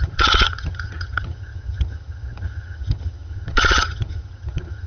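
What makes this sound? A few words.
airsoft gun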